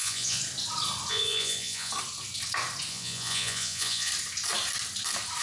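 Knife chopping celery leaves on a wooden cutting board: irregular sharp knocks of the blade against the board, the strongest about two seconds in, over a low steady hum.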